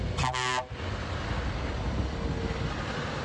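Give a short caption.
Scania V8 lorries driving past close by, the engine's low rumble rising as they pull away.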